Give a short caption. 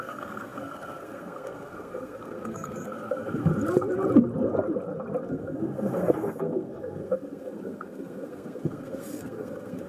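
Underwater ambience picked up by the camera: a steady hum running through the water.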